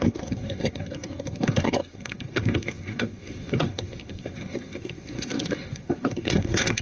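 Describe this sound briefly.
Irregular clicks, taps and light rattles of a 7 mm socket driver working the glove box screws and knocking against the plastic dashboard trim.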